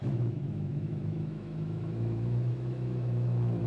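A Suzuki Hayabusa Gen 3's 1340 cc inline-four fires up about a quarter second in and runs at a steady idle through aftermarket copy Yoshimura exhausts.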